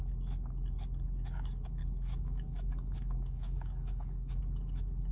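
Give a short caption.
Close-up chewing of a crisp lettuce salad, a run of small wet crunches, over a steady low hum.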